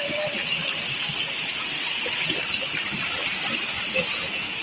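Steady hiss of rainwater runoff flowing through a small muddy channel, with faint trickling.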